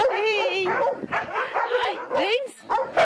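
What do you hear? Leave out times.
Several dogs barking and yelping at once, a dense run of sharp barks mixed with high rising-and-falling yips and whines.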